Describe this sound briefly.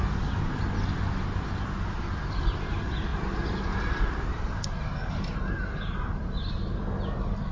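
Crows cawing over a steady low outdoor rumble.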